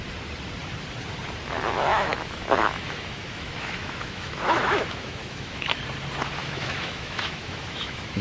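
Front zipper of a Sitka Stratus jacket being pulled open in a few short pulls, the loudest about two seconds in and again about five seconds in, with a few faint clicks of fabric and gear between.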